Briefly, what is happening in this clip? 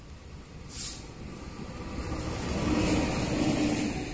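A CC 206 diesel-electric locomotive running light past at speed.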